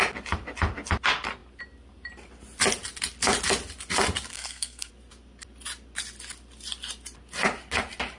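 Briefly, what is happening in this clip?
Kitchen food-prep handling: irregular knocks and taps of bowls, containers and food being set down on a countertop and plastic cutting board, with a few stretches of paper rustling.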